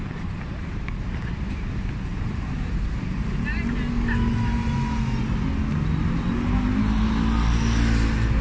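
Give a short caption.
City street ambience.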